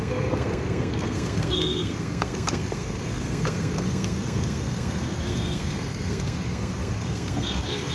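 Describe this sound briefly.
Steady street traffic rumble, with a steel spatula clicking and scraping on a flat iron griddle as fried rice is stirred.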